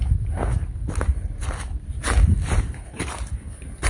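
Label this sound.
footsteps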